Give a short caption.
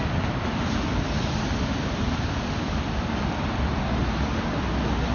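Steady city-street ambience in the rain: an even hiss of rain and wet traffic over a low rumble of road traffic.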